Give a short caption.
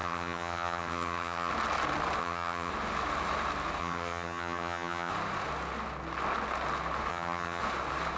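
A car driving through heavy rain, heard from inside the cabin: a steady rush of rain and tyre spray over the low hum of the engine.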